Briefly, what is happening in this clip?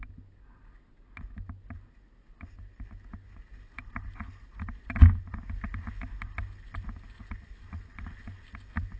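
Skis sliding and scraping over snow.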